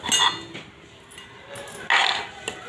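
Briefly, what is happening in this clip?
A few separate sharp clinks and knocks of a steel knife and spoon against a chopping board and steel dishes while chopped cabbage is cut and scooped up.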